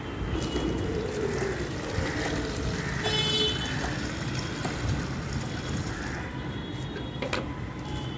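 Water running from a tap into a plastic bucket, a steady pour.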